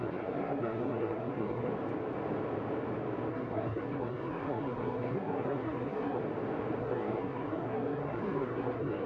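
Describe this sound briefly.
Jet airliner cabin noise at a window seat: a steady rush of engine and airflow with a constant hum underneath.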